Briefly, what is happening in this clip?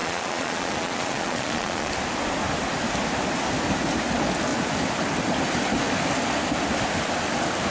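Fast-flowing river rushing over a stony bed: a steady, even wash of water noise.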